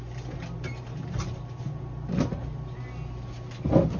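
A steady low hum with a few soft rustles and taps as birdseed is handled in cupped hands over a steel bowl. The loudest tap comes near the end.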